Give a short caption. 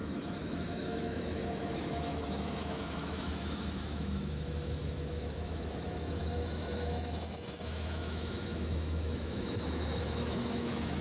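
Transport for Wales Class 175 diesel multiple unit pulling out along the platform.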